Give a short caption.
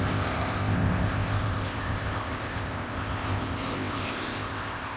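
Road traffic: cars and vans driving past on a two-lane road, a steady rumble of engines and tyres.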